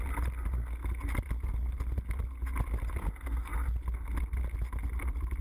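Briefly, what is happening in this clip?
Wind rumbling over an action camera's microphone on a fast mountain-bike descent, mixed with the rattle and rolling of knobby tyres over dirt, roots and gravel.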